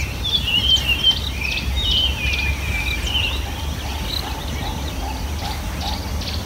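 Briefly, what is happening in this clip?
A group of animals giving rapid, overlapping high chattering calls in two long bouts.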